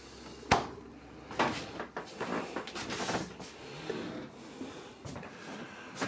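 A small galley fridge door swung shut with one sharp knock about a second in, followed by softer rustling and scraping handling sounds.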